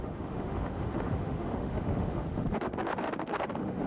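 Hurricane wind buffeting the microphone in irregular gusts, over the rush of heavy storm surf breaking on the beach.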